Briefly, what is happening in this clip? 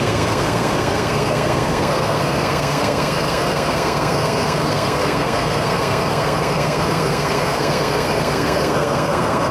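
Large coach's diesel engine idling steadily beside the open door.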